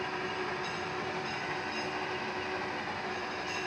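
Vertical milling machine running, its cutter milling a round steel workpiece held in a chuck on a hand-turned rotary table: a steady machine drone with a few constant tones.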